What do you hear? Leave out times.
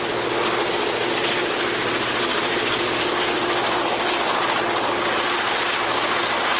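Diesel-electric locomotives of the 42 class passing close while hauling a passenger train. Their engines run in a steady drone with a constant low hum through it.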